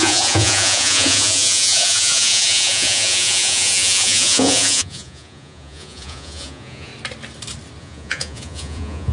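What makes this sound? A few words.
water tap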